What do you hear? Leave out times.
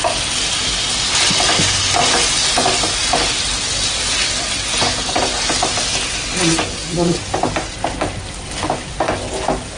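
Chicken sizzling in oil in a nonstick frying pan on a gas stove.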